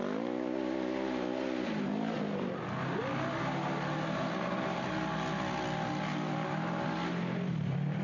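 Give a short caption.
Off-road rock bouncer buggy engine revving hard under race load, its pitch climbing and dropping again and again as the throttle is worked on a dirt hill climb.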